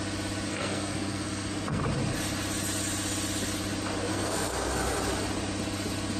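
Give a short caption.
Automated jug palletizer cycling: a steady hum from its drives.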